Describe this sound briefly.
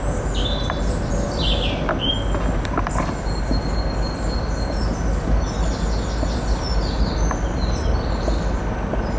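Outdoor ambience: small birds chirping and calling again and again over a steady low rumble.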